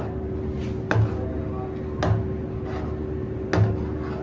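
Spoon stirring milk in a steel frying pan, knocking against the pan about four times at uneven intervals, each knock a sharp click with a dull thud, over a steady hum.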